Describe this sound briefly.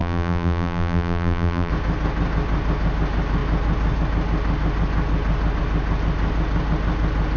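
Boat engine idling steadily, a low hum with a fast, even pulse.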